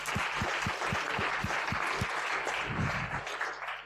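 An audience applauding, with a run of sharp, evenly spaced claps close to the microphone, about four a second, through the first half; the applause dies away near the end.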